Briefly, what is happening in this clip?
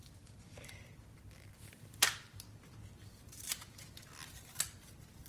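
Small plastic toy packaging handled in the hands: scattered sharp clicks and crinkles at an uneven pace.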